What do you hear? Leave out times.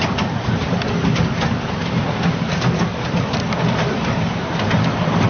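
A 7¼-inch gauge miniature railway train on the move, heard from a carriage: the diesel locomotive's engine running steadily, with frequent clicks of the wheels on the track.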